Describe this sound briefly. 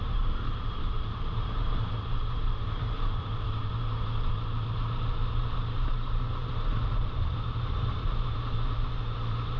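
Steady drone of a moving vehicle's engine.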